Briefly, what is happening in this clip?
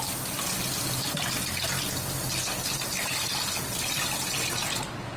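Kitchen tap running into a stainless steel sink, water splashing off hands while a hog intestine is rinsed for sausage casing.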